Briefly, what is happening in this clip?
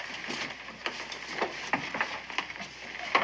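Footsteps and wooden knocks of several children walking across a plank floor and settling onto wooden benches and desks: an irregular clatter.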